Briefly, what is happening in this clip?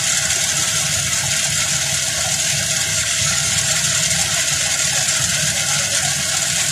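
Combine harvester running steadily as it unloads rice grain through its auger: a loud, even machine drone with a steady hiss.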